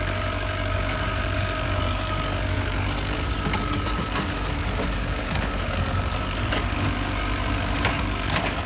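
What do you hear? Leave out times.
IHI mini excavator's diesel engine running steadily while the machine tracks and digs soil, with a whine that comes and goes as it works.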